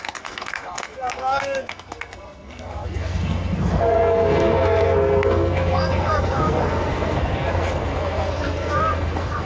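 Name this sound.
horn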